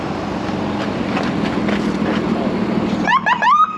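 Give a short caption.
Traffic noise growing louder.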